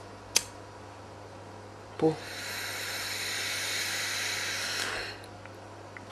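Two sharp lighter clicks, then a long hissing inhale of about three seconds as someone draws smoke in.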